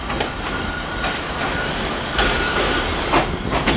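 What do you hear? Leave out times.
New York City Subway R143 train pulling into an elevated station past the platform, its wheels clicking over rail joints.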